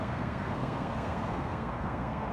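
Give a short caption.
Road traffic: cars passing through the intersection.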